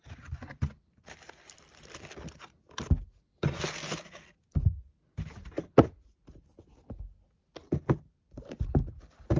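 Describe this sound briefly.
Cardboard shoebox being opened and handled, with rustling and scraping as a pair of Nike Air Max 90 Futura sneakers is lifted out and turned over, and several sharp thunks as the shoes and box are knocked and set down.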